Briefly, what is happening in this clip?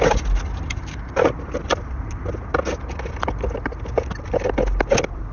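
Irregular clicks, taps and rustles of hands handling small plastic parts and a model body on a bench.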